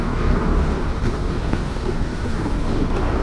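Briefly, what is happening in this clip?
Scooter engine running at a steady cruise while its tyres rumble over a rough gravel track, with wind noise on the microphone.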